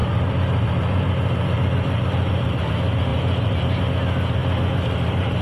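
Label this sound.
tank engine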